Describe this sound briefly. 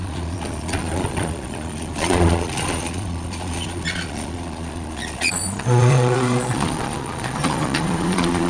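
Natural-gas automated garbage trucks running while their hydraulic arms lift and tip carts.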